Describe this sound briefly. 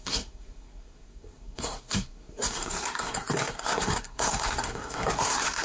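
Baseball trading cards clicking and flicking against each other as a stack is thumbed through.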